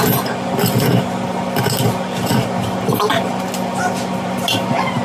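Kitchen knife cutting a red bell pepper on a plate, the blade clicking sharply against the plate a handful of times at uneven intervals.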